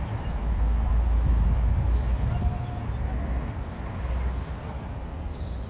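Wind buffeting the microphone as a steady low rumble, over a faint distant crowd and harbour ambience.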